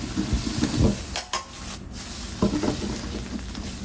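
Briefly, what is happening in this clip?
Noodles sizzling in a hot black steel wok while a metal wok ladle stirs and tosses them, scraping and clinking against the pan again and again.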